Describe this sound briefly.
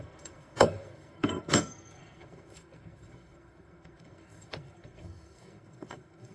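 Metal wrench clicking and clinking irregularly against the brass hydraulic line fittings and bolts of a SeaStar hydraulic steering helm as they are loosened, with handling rustle between the clicks.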